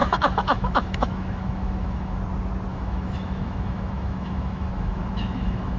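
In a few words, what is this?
cries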